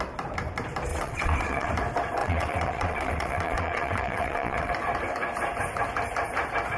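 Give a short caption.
Applause.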